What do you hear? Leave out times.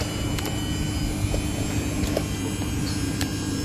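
Samsung ecobubble 8kg front-loading washing machine draining its sudsy wash water, the drain pump giving a steady hum with a few faint clicks.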